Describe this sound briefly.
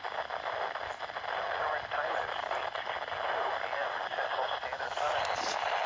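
Midland weather radio receiving a weak, distant NOAA Weather Radio broadcast: a faint announcer's voice buried in steady static hiss, thin and tinny through the small speaker.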